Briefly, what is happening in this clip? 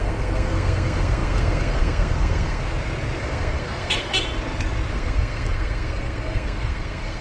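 Steady low rumble of wind and road noise from a moving bicycle, with road traffic.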